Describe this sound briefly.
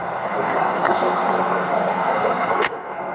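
Night ambience.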